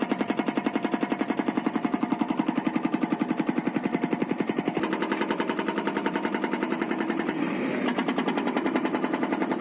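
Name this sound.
hydraulic breaker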